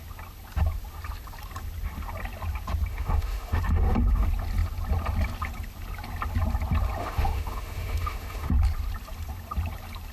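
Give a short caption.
Kayak paddling on calm water: paddle blades dipping and splashing and water lapping at the hull.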